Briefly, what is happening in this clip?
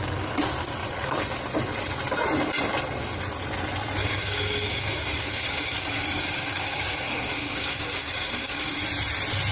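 Chilli chicken gravy sizzling in a metal pan while a slotted steel spatula stirs it, scraping and clicking against the pan.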